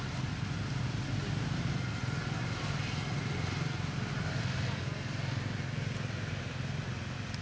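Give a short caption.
A motor vehicle engine running steadily, a continuous low hum that swells slightly and eases again without stopping.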